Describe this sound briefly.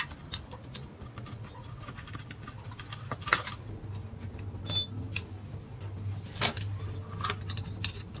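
Hands and tools working on a dismantled 26cc two-stroke weed eater engine: irregular clicks, clinks and knocks of small metal and plastic parts being handled and moved, with a few sharper knocks among lighter scraping.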